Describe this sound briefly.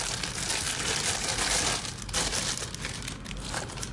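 Packaging crinkling and tearing as it is pulled open by hand.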